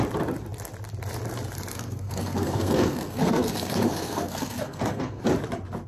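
Plastic shopping bags and garment packaging rustling and crinkling as clothes are handled, an irregular crackle.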